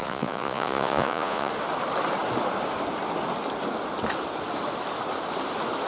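Small sea waves washing steadily against shoreline rocks.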